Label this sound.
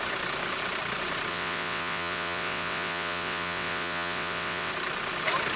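tow truck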